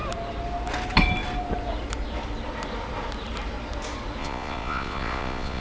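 A cat gives one short meow right at the start, its pitch rising then falling. About a second in there is a sharp knock.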